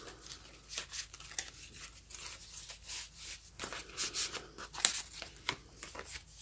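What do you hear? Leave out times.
Paper pages and card tags of a handmade junk journal being handled and turned: soft, irregular rustling and sliding of paper with scattered light taps.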